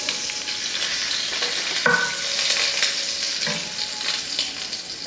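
Sausage slices sizzling in hot grease in a frying pan, with metal tongs clicking and clinking against the pan and plate as pieces are lifted out. There are a few brief ringing clinks, about 2 seconds in, again nearer 4 seconds, and near the end.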